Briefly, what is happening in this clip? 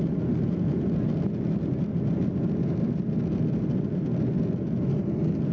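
Steady, low cabin drone of a Boeing 737-800 taxiing, its CFM56-7B engines at low taxi power, heard from inside the cabin over the wing.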